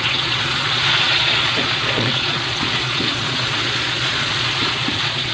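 Chopped garlic, onion and bird's-eye chilies sizzling steadily in hot oil in a wok while being stirred with a metal spoon, with scattered small ticks through the hiss.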